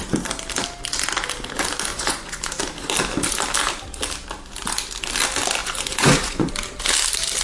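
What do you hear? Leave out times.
Perforated cardboard door of an advent calendar being pried open and a thin plastic blind bag pulled out of its compartment and handled, with irregular crinkling and a few louder sharp snaps.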